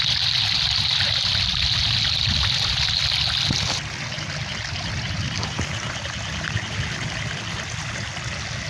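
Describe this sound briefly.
Muddy stream water rushing and splashing over rocks in a small cascade, a steady hiss of flowing water.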